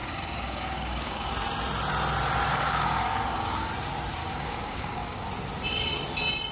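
A vehicle engine running steadily, growing louder to a peak about two and a half seconds in and easing off again, with a few short high-pitched sounds near the end.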